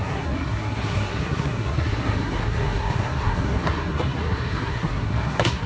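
Steady low rumble of road traffic, with a couple of clicks of plastic food containers and a plastic scoop being handled, the sharper one near the end.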